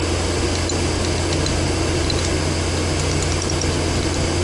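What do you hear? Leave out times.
Soft, irregular clicks of a Ledger Nano S hardware wallet's two buttons being pressed to enter its PIN, over a steady low hum of room noise.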